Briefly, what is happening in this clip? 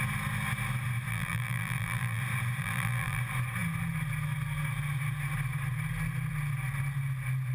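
Side-by-side utility vehicle's engine running steadily as it drives along a dirt trail.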